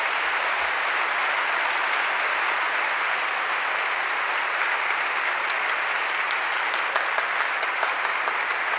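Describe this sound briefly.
Audience applauding.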